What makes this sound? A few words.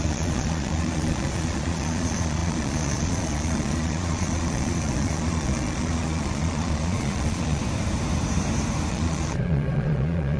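pushback tug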